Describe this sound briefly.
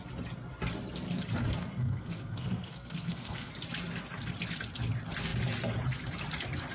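Kitchen sink tap running as a miniature schnauzer is rinsed under it, the water splashing unevenly over the dog's wet coat and hands into a stainless steel sink.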